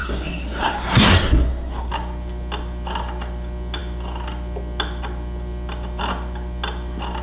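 Thread chaser tool being worked by hand on a quad's steel wheel-spindle threads to clean up cross-threaded damage: a short rising squeak, a loud clunk about a second in, then light metallic clicks about every half second.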